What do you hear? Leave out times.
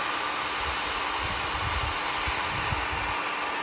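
Steinel HL 2020 E electric heat gun with a hot-blade cutting attachment running with a steady fan hiss and hum while it heats and cuts a plastic horseshoe.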